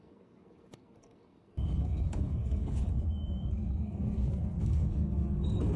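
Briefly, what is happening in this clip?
A few faint soft clicks of book pages being turned.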